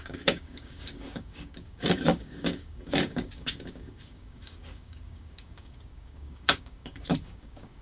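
Scattered light clicks and knocks of a camera being handled and screwed onto a 3D-printed plastic battery bracket. A cluster of them falls between about one and a half and three and a half seconds in, and two more come about six and a half seconds in.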